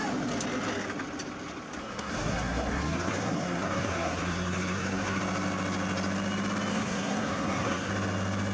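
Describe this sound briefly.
Agrifull 100DT tractor's diesel engine working under load as it pulls a five-shank subsoiler through the soil, with a loud, steady exhaust note.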